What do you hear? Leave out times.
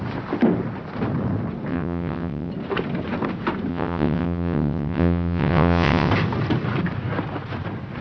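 Distant artillery barrage.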